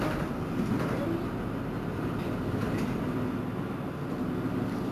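Mercedes-Benz Citaro C2 city bus standing with its engine idling: a steady low hum, with a few brief sharper noises about half a second and two and a half seconds in.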